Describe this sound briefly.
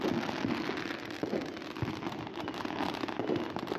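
Fireworks going off.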